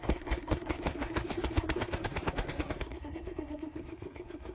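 Motor scooter's small engine just started on the self-starter and idling, an even rapid putter of about nine beats a second over a steady hum.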